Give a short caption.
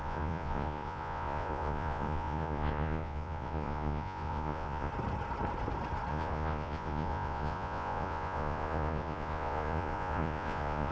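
Vintage John Deere two-cylinder tractor engine running steadily while pulling a wagon, with a steady whine in the mix.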